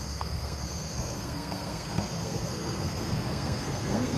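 Steady, high-pitched drone of a tropical forest insect chorus, continuous without a break.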